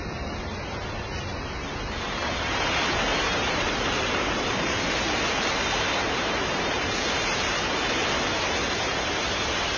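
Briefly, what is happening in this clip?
Loud, steady rushing roar of rough sea water and spray, mixed with wind noise.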